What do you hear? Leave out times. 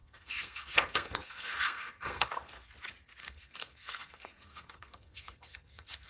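Paper diary pages being handled and turned, with two stretches of rustling.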